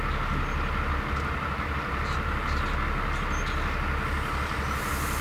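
Diesel locomotive engine running steadily: a low, pulsing hum with a constant mid-pitched whine over it, and a faint hiss joining about four and a half seconds in.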